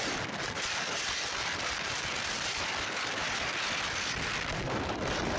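Strong gusty wind buffeting the microphone, over a steady rushing hiss of rough surf breaking on the shore; the low buffeting gets heavier near the end.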